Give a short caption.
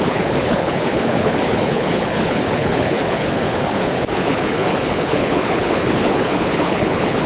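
Steady rushing of running water, a stream flowing over rocks.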